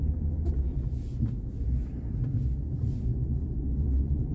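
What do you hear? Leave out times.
Car driving with a steady low rumble of engine and road noise.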